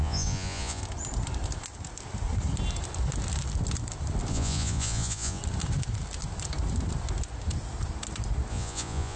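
Wind buffeting the microphone in an irregular low rumble, with many scattered sharp clicks and crackles from the charcoal barbecue fire.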